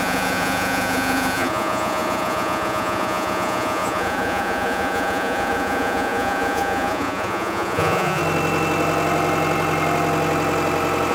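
Telehandler's diesel engine running steadily, its tone changing abruptly a few times.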